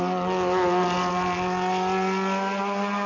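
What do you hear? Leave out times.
Racing touring car's engine running hard at high revs while climbing, its note holding with slight sags and rises.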